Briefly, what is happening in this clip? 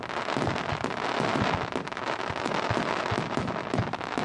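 Aerial fireworks going off: many bursts and bangs in quick succession.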